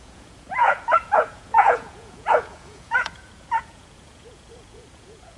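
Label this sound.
dog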